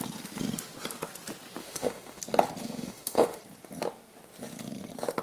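English bulldog gnawing a plastic bottle: sharp plastic cracks and clicks come every second or so, loudest near the middle. Between bites there are stretches of low, breathy snuffling from the dog.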